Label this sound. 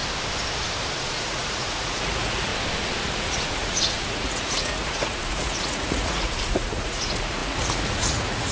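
insect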